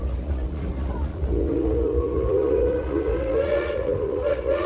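Steam locomotive whistle blowing one long blast of several notes at once, starting about one and a half seconds in and wavering briefly near the end before it carries on. Under it runs the low rumble of the train cars rolling on the track.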